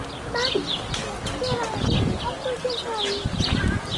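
Birds chirping over and over in quick short calls, with faint murmured voices and a few soft low knocks underneath.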